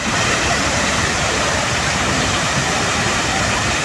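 Steady rushing hiss of a fountain's water spray, with city street traffic mixed in.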